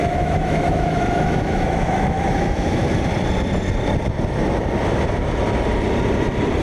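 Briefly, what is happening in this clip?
Go-kart engine running at speed, its pitch rising and falling over and over as it accelerates and lifts, over a steady rushing noise.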